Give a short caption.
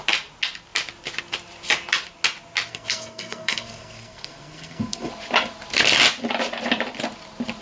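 A tarot deck being shuffled by hand: a long run of papery clicks and riffles.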